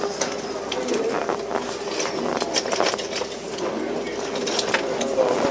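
Restaurant room noise: scattered clinks and knocks, like dishes and cutlery, over indistinct voices and a steady hum.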